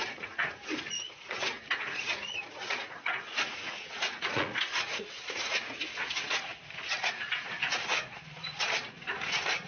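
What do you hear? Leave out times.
Hand-turned chaff cutter (kutti machine) chopping green fodder: its flywheel-mounted blades and gears give a fast, uneven run of metallic clacks and crunches.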